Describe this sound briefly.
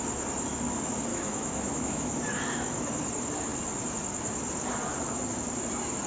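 Crickets chirring in one steady, unbroken high trill over a low background hum.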